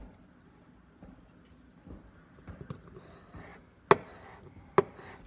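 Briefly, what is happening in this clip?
Chef's knife chopping green onions on a cutting board: irregularly spaced sharp knocks of the blade hitting the board, with a few longer rubbing sounds in between.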